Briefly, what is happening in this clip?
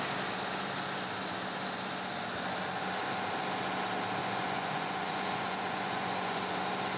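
Steady, unchanging mechanical drone with several held tones, the kind made by a running engine or heavy machinery.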